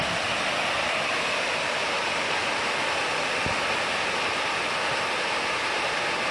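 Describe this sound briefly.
Swallow Falls, a broad waterfall cascading in many streams over rock, rushing steadily.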